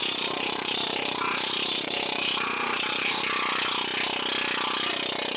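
Air-powered planishing hammer running steadily, its die pecking rapidly against a sheet-metal motorcycle fender as the panel is worked under it. This planishes the shrunk area to smooth the transition.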